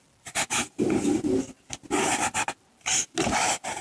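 Fingertips rubbing across a glossy magazine page in swipe and pinch-to-zoom strokes, a series of short scuffs about once a second.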